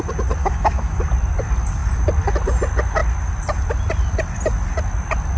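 Flock of chickens clucking in short, rapid notes, several a second, as they peck at corn.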